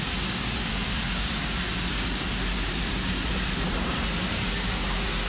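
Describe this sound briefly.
Steady, loud hiss of steam escaping at the cylinders of an LMS Black 5 4-6-0 steam locomotive, over a low rumble.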